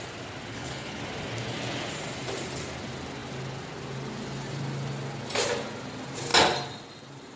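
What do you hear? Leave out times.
Leg-press paper plate making machine being worked.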